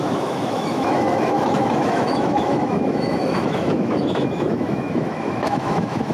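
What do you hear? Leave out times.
Narrow-gauge railway carriage running along the track, heard from aboard: a steady rumble of wheels with frequent clicks over the rail joints.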